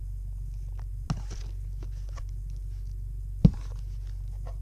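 Handling noise: two sharp knocks about two seconds apart, with faint ticks and rustles between them, over a steady low hum.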